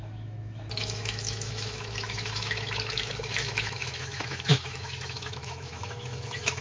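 Egg frying in hot oil in a small electric frying pan: sizzling and crackling that starts about half a second in, with two sharp pops, the first the loudest.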